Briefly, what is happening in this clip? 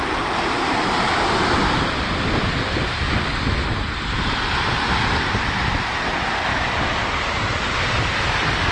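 Strong wind buffeting the microphone in a steady low rumble, with waves washing onto the shore underneath.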